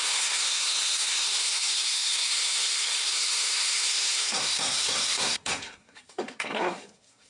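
Angle grinder cutting into the weld seam on a microwave oven transformer's steel laminations, a loud steady grinding for about six seconds that then stops, followed by a few knocks from handling the transformer in the vice.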